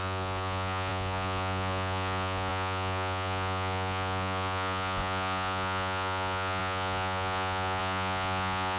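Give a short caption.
Old Arçelik front-loading washing machine running loud in its spin, with a steady low hum and a high motor whine that climbs slowly as the drum speeds up.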